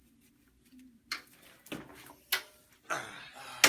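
A chair being pulled out and moved into place: a few separate knocks and a short scrape, the loudest knock just before the end.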